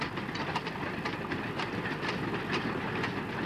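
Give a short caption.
A long train of coal wagons rolling past behind a steam locomotive, the wheels clattering over the rail joints in a steady, rapid clicking.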